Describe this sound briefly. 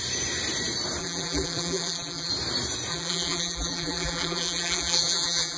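Freight cars of a manifest train rolling past close by: a steady noise of steel wheels on the rails, with two brief dips in level.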